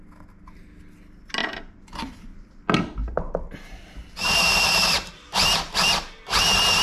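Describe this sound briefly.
Cordless drill run in bursts.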